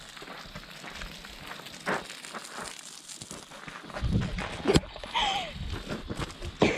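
Water from a garden hose spraying onto a person at close range, a steady hiss with scattered spatters. In the second half come a sharp knock and a couple of short, high vocal squeals that slide in pitch.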